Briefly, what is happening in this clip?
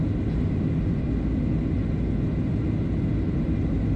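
Steady cabin noise of a jet airliner descending on approach: a constant rush of engine and airflow noise, heaviest in the low range, with a faint high steady whine.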